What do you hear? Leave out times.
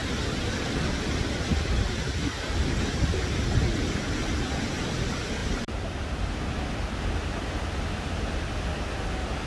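Steady rush of the Misol-Ha waterfall, a dense even noise of falling water.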